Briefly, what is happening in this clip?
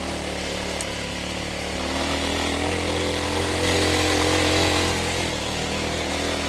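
TDR 300 dirt bike engine running steadily while riding along a dirt track.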